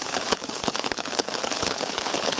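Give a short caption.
Steady heavy rain from an approaching typhoon, with many close drops hitting.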